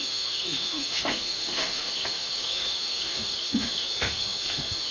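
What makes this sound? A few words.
chicken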